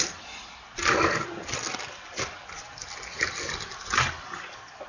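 Clear plastic parts bags crinkling and rustling as they are handled, with a few small clicks and one sharp knock a little after four seconds in.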